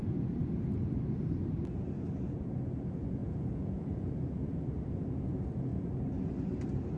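Steady cabin noise of a jet airliner in cruise flight: an even, deep rush of engine and airflow noise.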